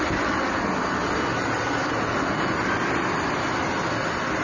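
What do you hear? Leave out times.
Vorwerk Kobold VK7 cordless stick vacuum running across a hard floor.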